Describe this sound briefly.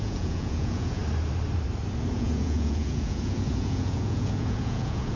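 Rain and traffic on a wet city avenue: a steady hiss of rain and tyres on wet pavement over a low rumble of car engines.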